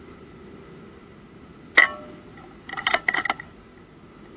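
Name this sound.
air rifle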